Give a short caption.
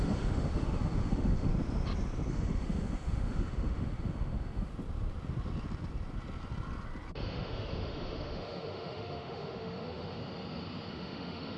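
Panavia Tornado's twin RB199 jet engines running in full afterburner on take-off.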